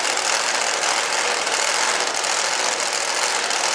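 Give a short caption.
Engine of a 2.6-ton two-wheel-drive pulling tractor running flat out through a pull. It is a steady, loud, unbroken noise with no audible rise or fall in revs.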